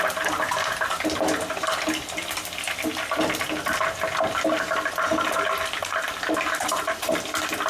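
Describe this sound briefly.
Hot vegetable oil sizzling and crackling with many small pops around whole boiled eggs frying in a nonstick pan, with light scrapes and knocks of a wooden spatula as the eggs are turned and lifted out.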